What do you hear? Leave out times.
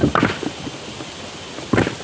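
Irregular knocks, taps and clatter of things being handled, some in quick clusters, with soft rustling between them.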